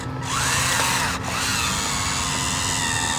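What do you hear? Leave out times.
Small electric motors and gears of a Hobby Engine RC track loader whining as it runs.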